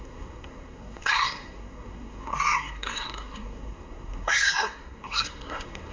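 Papillon–Shih Tzu mix puppy giving about four short, high-pitched whimpering cries, the loudest near the middle sliding down in pitch.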